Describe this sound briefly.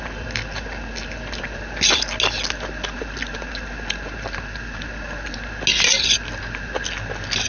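Close-up mouth sounds of eating vegetable chow mein noodles: wet chewing with several short, loud slurps of noodles being sucked in.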